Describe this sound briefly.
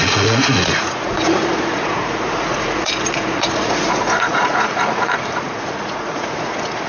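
Car driving slowly over a rough, stony dirt track, heard from inside the cabin: a steady low running noise with scattered clicks.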